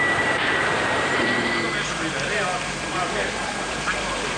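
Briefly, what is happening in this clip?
Street traffic noise at a pedestrian crossing.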